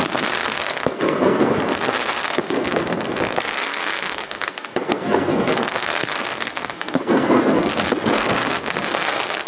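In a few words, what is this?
fireworks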